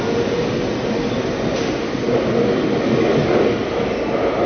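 Electric subway train, a Toei Shinjuku Line set, pulling out of an underground station: its motors whine at a steady pitch over the rumble and rattle of the wheels as the cars pass and move off.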